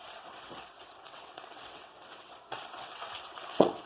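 Clear plastic bag crinkling and rustling as it is handled, with one sharp thump near the end that is the loudest sound.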